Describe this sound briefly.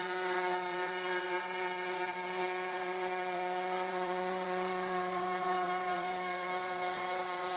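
500 W CNC router spindle with a 3 mm end mill running at a steady high whine as it cuts through a coconut half shell in its fibrous husk. The tone wavers briefly a few times as the load on the cutter changes.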